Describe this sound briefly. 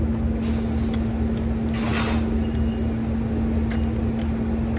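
Steady low machine hum of room equipment.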